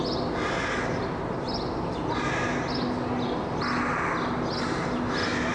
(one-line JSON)
{"title": "Ленинский пр-т., Москва, Россия - Courtyard of an apartment building", "date": "2020-06-26 16:14:00", "description": "Courtyard of an apartment building. Summer day. Sunny. You can hear birds chirping and crows cawing loudly. Then the sweeper makes a noise.", "latitude": "55.71", "longitude": "37.59", "altitude": "153", "timezone": "Europe/Moscow"}